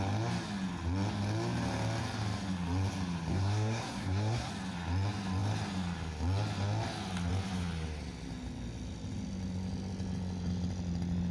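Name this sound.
brush cutter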